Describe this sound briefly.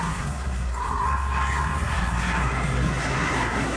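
Classic Porsche 911's air-cooled flat-six revving up and down hard as the car is slid through tight turns, with the tyres squealing in short chirps several times.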